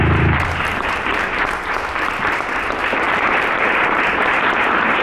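A final guitar chord rings and stops under half a second in. The audience then applauds steadily.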